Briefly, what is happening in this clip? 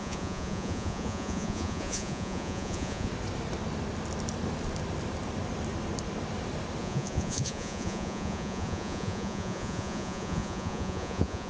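An engine running steadily, with a low even hum, and a few light clicks as cable insulation is cut and stripped.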